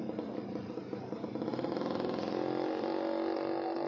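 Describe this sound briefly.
A small engine running close by, with rapid firing pulses.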